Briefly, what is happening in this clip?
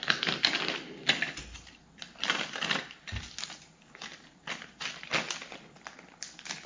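Small clear plastic bag crinkling and rustling in the hands as it is worked open, with irregular light clicks, louder in a few short flurries.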